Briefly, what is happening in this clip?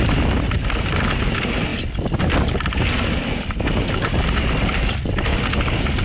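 Wind buffeting the camera microphone with a steady rumble, as from a mountain bike running down a dirt trail.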